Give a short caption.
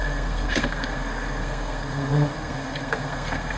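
Steady buzzing of a wild honeybee colony massed on its open comb.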